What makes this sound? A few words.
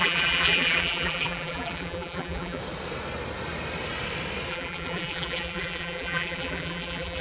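RC jet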